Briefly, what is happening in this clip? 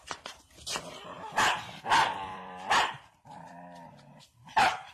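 Dog barking in repeated sharp bursts and growling while it fights a rooster.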